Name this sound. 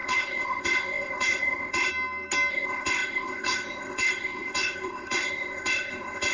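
crossing bell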